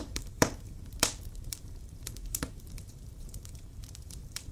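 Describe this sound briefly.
Wood logs burning in a fireplace: a low steady rush of flame with irregular sharp crackles and pops.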